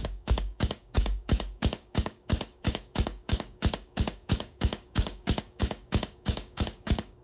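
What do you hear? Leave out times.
3D-printed HPA (high-pressure air) Nerf blaster core firing in rapid succession.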